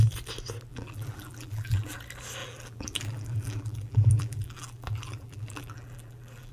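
Close-miked eating of crispy spicy fried chicken: crunching bites of the fried skin and wet chewing, with the loudest crunches just at the start and again about four seconds in.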